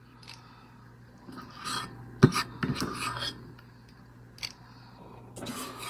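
Metal ice cream scoop scraping batter from a mixing bowl and dropping it into a metal muffin tin: short scrapes and rubs in two spells, with one sharp knock about two and a half seconds in.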